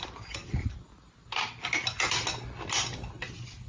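Long hand ratchet with a 5/8-inch spark plug socket, clicking as it is worked to break spark plugs loose: a few sharp, uneven clicks, most of them in the second half.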